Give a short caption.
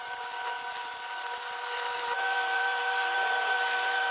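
Electric arc welding on a steel canister.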